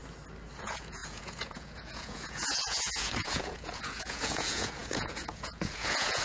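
Plastic foam-packaging bag and cardboard box rustling and crinkling as they are handled and pulled open, with scattered clicks and scrapes, louder from about two seconds in.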